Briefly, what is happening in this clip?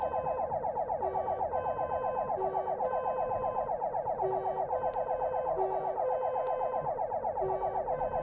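Emergency-vehicle siren sounding without a break on a fire engine's run, heard from inside the cab: a fast warble.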